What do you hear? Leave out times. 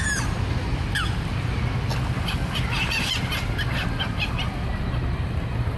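Gulls calling: a few short harsh calls.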